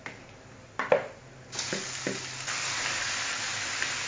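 Raw chicken pieces being scraped with a wooden spoon from a plastic bowl into a wok of hot oil with sautéed onion, garlic and ginger. A few knocks of spoon and meat come first, the loudest about a second in. Then, about two seconds in, the chicken hits the hot oil and a loud steady sizzle starts.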